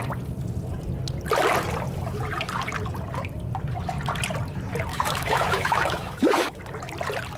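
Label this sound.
water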